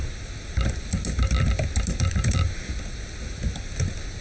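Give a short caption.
Typing on a computer keyboard: irregular key clicks and soft thumps over a steady background hiss.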